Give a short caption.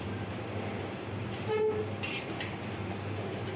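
Aluminium pot being greased inside with a silicone pastry brush.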